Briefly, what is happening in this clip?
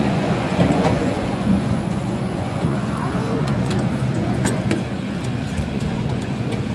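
Narrow-gauge railway carriage rolling along the track, heard on board: a steady rumble with frequent sharp clicks and rattles from the wheels and running gear.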